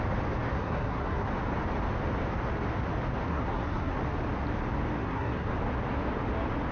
Mercuriusweg. Brinckhorst - Mercuriusweg ground
Mercuriusweg ground. Brinckhorst sound mapping group project.